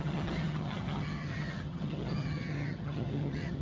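A few faint bird calls, about a second and again about two seconds in, over a low steady hum.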